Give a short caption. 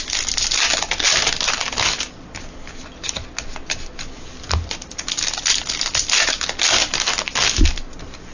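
Foil trading-card pack wrappers being torn open and crinkled, with cards handled between openings: a run of irregular short tearing and crinkling rustles.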